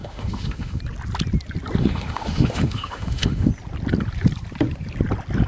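Wind buffeting the microphone in an irregular low rumble, over a kayak being paddled, with scattered small splashes and drips from the paddle blades.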